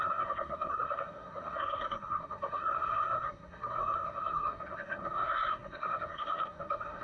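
A chorus of many frogs croaking at once, their rapid calls overlapping into a steady din, with a brief lull about three seconds in.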